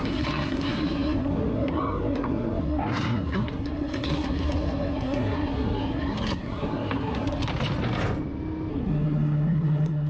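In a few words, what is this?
garbage truck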